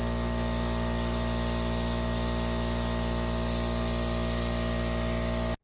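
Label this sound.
motor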